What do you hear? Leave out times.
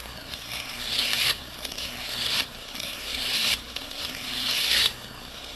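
Jacob's ladder high-voltage arc, fed by a 9,000-volt transformer, buzzing and crackling as it climbs the electrodes.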